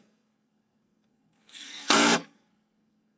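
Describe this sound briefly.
Cordless drill driving screws into old barn-wood boards.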